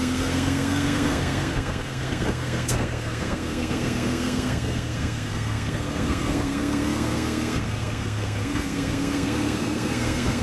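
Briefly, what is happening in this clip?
CFMOTO 450MT's parallel-twin engine pulling under way, its pitch repeatedly climbing and dropping back as the throttle is worked and gears change.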